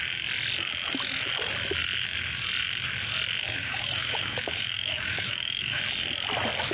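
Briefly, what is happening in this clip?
A chorus of frogs calling, a steady dense pulsing chorus throughout, with scattered short clicks and rustles of movement through wet grass.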